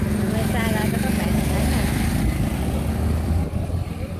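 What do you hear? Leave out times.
Street traffic.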